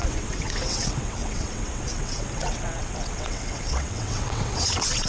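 Hooked lake trout splashing and thrashing in shallow water at the shore, the splashes starting about four and a half seconds in and growing louder near the end.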